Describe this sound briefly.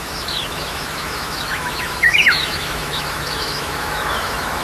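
The engines of a Boeing 787-8 (Rolls-Royce Trent 1000 turbofans) die away as the airliner slows after landing, leaving quiet outdoor background with birds chirping.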